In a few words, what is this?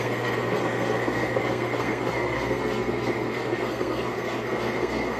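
metal lathe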